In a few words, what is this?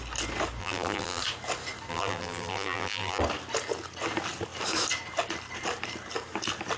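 chewing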